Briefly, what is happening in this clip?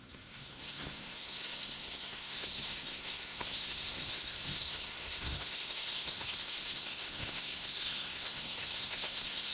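Birds chirping and calling, with a few clicks.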